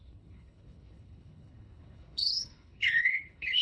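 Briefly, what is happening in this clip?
White-rumped shama singing in the wild-type 'forest voice' style.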